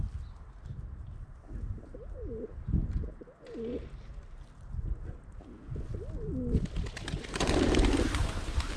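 Feral pigeons cooing while they feed, several short rising-and-falling coos. Near the end the flock takes off all at once in a loud flurry of wingbeats.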